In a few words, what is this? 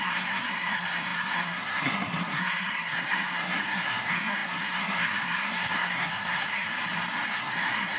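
radio static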